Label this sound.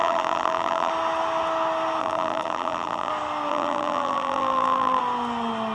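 commentator shout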